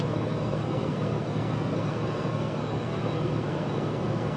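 Steady background noise, a broad hiss over a low hum with a thin high tone, and one faint click shortly after the start.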